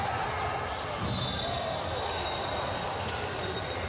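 Youth basketball game in a gym: a basketball bouncing on the court amid the chatter of players and spectators, with a faint high squeak in the middle and again near the end.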